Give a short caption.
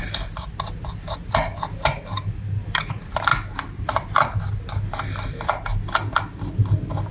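Scattered light clicks, taps and scrapes of a small plastic instrument case being handled, unscrewed and pried open on a silicone work mat.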